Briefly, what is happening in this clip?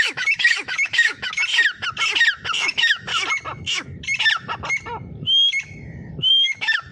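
Grey francolin calling.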